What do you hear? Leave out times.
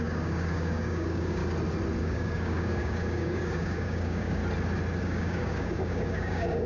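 International small square baler running steadily behind a tractor, its pickup and baling mechanism taking in grass hay over the tractor engine's steady low hum.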